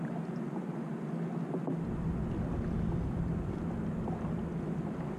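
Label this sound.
boat engine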